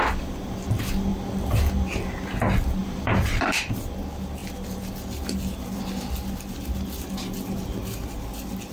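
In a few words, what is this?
dough scraper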